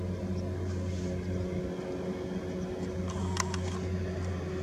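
An engine running steadily with a low, even hum, with one short click about three and a half seconds in.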